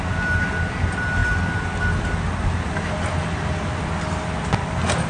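Steady low outdoor rumble, with a faint steady high whine through the first half and a single sharp click about four and a half seconds in.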